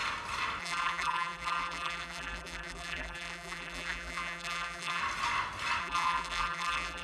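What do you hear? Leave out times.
Utensil stirring peanuts dry-roasting in a wok.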